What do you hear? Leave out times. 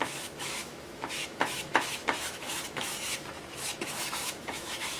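A paintbrush rubbing a thin watered-down paint wash across a textured paper journal page: faint brushing strokes.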